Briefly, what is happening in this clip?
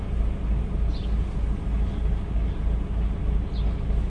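DAF truck's diesel engine idling, a steady, pulsing low rumble heard inside the cab, with a few faint short high chirps.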